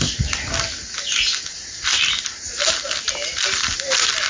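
X-Man Shadow V2 M magnetic 6x6 speed cube being turned by hand, its plastic layers clacking into place as they are pushed through misaligned turns to test corner cutting. The clacks are light at first, then four sharper ones come evenly spaced in the second half.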